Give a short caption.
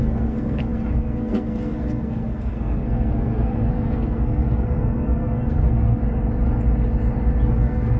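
Inside the passenger car of a moving SJ X2000 electric high-speed train.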